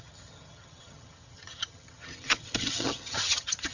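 Cardstock being handled on a craft desk: near-quiet at first with one faint tick, then rustling and scraping of the card against the table from a little past halfway.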